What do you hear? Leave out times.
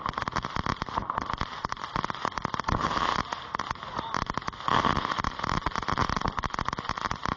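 Ground firework fountain crackling.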